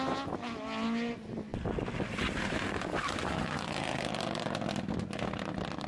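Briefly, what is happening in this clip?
Rally car engines revving hard as the cars pass one after another, the pitch climbing and dropping again and again through gear changes.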